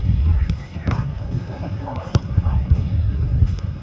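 Beach volleyball in play: a few sharp smacks of hands on the ball, the loudest about two and a half seconds in, over a steady rumble of wind on the microphone and distant voices.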